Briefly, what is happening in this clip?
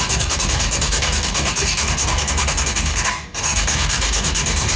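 Hand file rasping back and forth along the edge of a plastic dash gauge bezel, shaping the cut edge to fit. The strokes run on steadily with several brief pauses.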